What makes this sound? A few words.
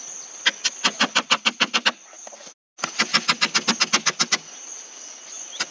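hatchet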